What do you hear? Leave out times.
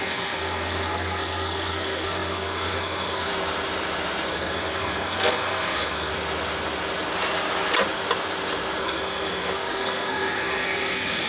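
PC CD-ROM drive tray being driven out and back by an eject loop, tapping a proximity card against a door's card reader.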